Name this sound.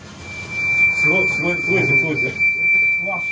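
tone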